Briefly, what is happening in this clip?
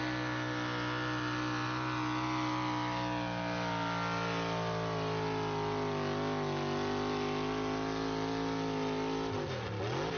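Pulling truck's engine held at high revs under full throttle while dragging a pulling sled, its pitch sagging slowly under the load.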